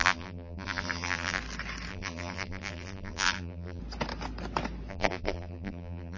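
Dry pet kibble rattling and scraping against a clear plastic cup as it is scooped and poured, then a few sharp single clicks as pieces drop against the plastic.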